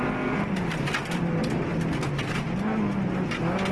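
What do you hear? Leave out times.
Honda Civic VTi 1.6 rally car's 1.6-litre VTEC four-cylinder engine, heard from inside the cabin at full speed on a gravel stage.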